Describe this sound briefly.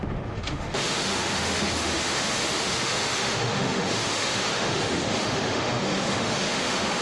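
A 1986 Ford dump truck driving on a dirt track, heard from a camera on the outside of its bed: wind buffeting the microphone makes a loud, steady rush over the low rumble of the truck.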